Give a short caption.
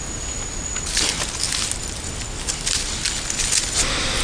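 Wild boar piglets moving and rooting in dry leaf litter: soft rustles and scattered light clicks.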